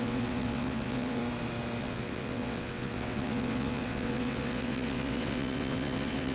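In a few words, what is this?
model airplane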